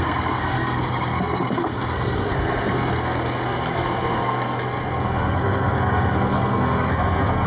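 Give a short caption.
Farm tractor engine running steadily while powering the hydraulics of a tractor-mounted fence post driver.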